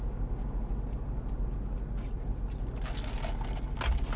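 Steady low rumble in a car cabin, with a few light clicks and rustles and a thump about four seconds in as food and a drink cup are handled.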